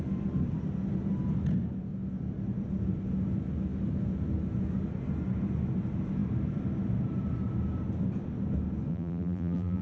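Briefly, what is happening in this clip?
Tatra T3 tram running, heard from inside the passenger car: a steady low hum of motors and wheels on the rails with faint rising and falling whines.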